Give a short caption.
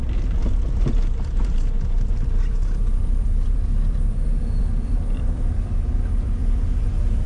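Car driving along a town road, heard from inside the cabin: a steady low rumble of tyres and engine.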